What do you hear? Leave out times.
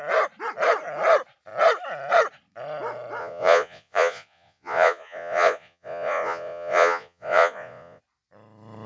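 Dog barking angrily in rapid volleys, mixed with growling, with a few short breaks between volleys.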